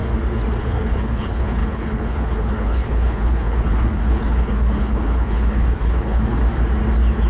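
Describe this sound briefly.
Diesel freight locomotive's engine running as the train slowly approaches, its low drone growing steadily louder.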